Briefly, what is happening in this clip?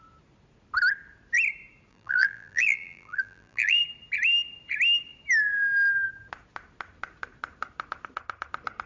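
Campo troupial (corrupião) singing.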